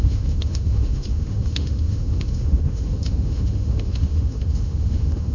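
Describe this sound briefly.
Wood fire burning in a fireplace: a steady low rumble of flames under scattered sharp crackles and pops from the burning logs.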